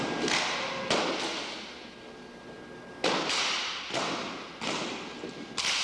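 Sharp cracks of drill rifles being slapped and struck in a silent precision drill routine, each hit ringing on in the echo of a large gymnasium. A string of single and paired hits comes in the first second or so, then a pause of about two seconds, then several more hits.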